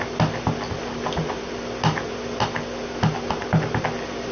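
A rubber stamp on a clear acrylic block tapped repeatedly onto an ink pad to ink it: about nine light, irregular plastic taps and clicks, the loudest one near the end.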